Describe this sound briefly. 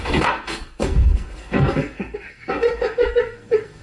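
A man laughing in short bursts.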